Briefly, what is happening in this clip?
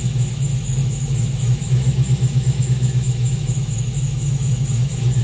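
LS3 V8 in a 1978 Pontiac Trans Am idling steadily during warm-up after a cold start. Its exhaust gives a continuous low, pulsing rumble, with a faint steady high whine above it.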